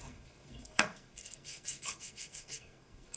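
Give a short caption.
Hand sanding and scraping of a thin wooden strip, the leading edge of a model glider's vertical tail, lightly rounded off. The work comes in short bursts of quick, even strokes.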